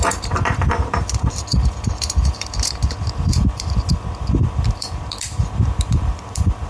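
Beyblade parts and a 3D-printed Beyblade layer being handled and fitted together, making irregular light clicks and taps with small knocks.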